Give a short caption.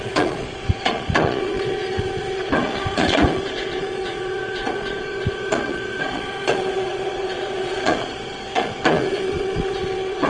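Slab saw running: its electric motor and hydraulic pumping unit give a steady hum, with frequent irregular knocks and rattles from the machine.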